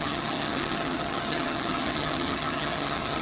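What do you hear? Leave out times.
Steady mechanical hum, with a few light clicks and taps now and then.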